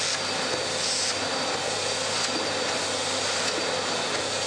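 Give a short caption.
Makita 1000 W construction vacuum running steadily, its nozzle pressed on top of a one-litre oil bottle and straining to lift it by suction. A steady whine sits over the rush of air, and the hiss swells briefly a few times. The suction is not enough to lift the bottle.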